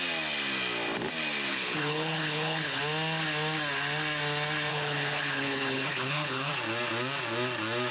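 Vintage motorcycle engine revved hard for a burnout, the rear tyre spinning in place. The revs swing up and down at first, hold high and steady for several seconds, then waver and drop away near the end.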